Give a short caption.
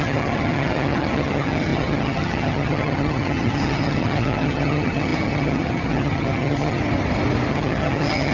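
Steady low hum over an even rushing noise, the sound of a large indoor hall's ventilation running.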